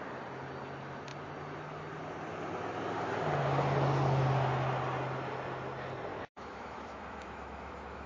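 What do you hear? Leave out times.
Diesel freight locomotive, an EMD GP40, moving under power.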